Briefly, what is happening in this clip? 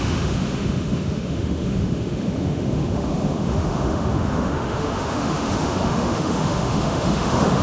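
Ocean surf breaking on a sandy beach.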